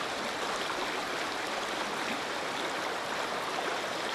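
A fast-flowing river rushing steadily, a continuous even wash of water sound.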